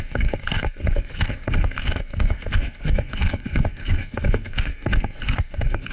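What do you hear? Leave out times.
A runner's rapid footfalls and the camera jolting in his swinging hand as he sprints on grass.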